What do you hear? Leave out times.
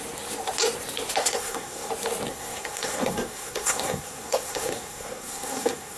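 A steel reamer turning in the pilot hole of a dense bulletwood handle. It makes an irregular run of small clicks and scraping as the hole is enlarged to take the tang.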